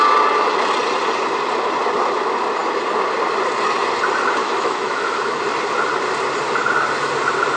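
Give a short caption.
Diesel-hauled passenger train approaching, its locomotive engine drone and running noise growing steadily louder.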